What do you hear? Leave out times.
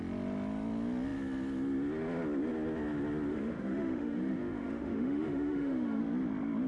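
Off-road motorcycle engine revving up and down over and over.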